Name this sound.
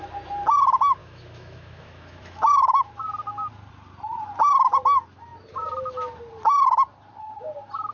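zebra dove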